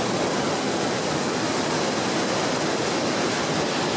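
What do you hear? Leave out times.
Iguazu Falls, huge volumes of water plunging, making a steady, unbroken roar.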